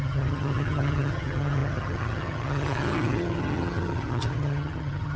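Four-wheel-drive's engine working at low revs as it crawls over rough off-road ground. It runs steadily, with its pitch shifting a little near the middle.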